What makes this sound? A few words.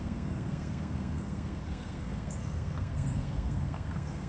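rumble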